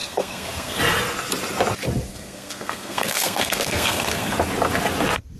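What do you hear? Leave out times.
A car tyre rolls over a Nokia feature phone and crushes it.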